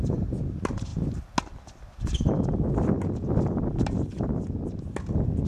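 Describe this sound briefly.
Tennis ball struck by a racket and bouncing on the court.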